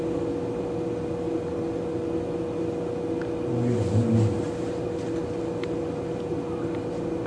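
A steady mechanical hum with a constant mid-pitched tone, briefly swelling with a low rumble about halfway through.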